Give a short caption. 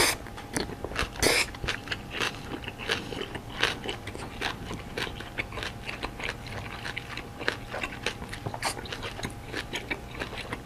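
Close-miked ASMR eating of malatang.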